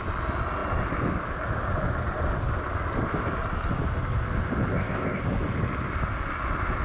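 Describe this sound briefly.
VSETT 11+ electric scooter riding at speed over cracked, patched asphalt: steady wind rushing over the action camera's microphone and the tyres rumbling on the rough road, with faint clicks throughout.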